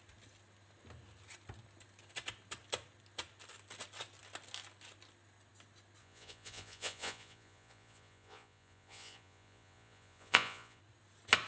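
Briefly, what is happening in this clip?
Kitchen knife cutting a head of white cabbage on a wooden cutting board in irregular strokes.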